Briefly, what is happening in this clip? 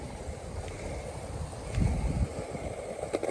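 Rolling ride noise and low wind rumble on the microphone while moving along a paved street.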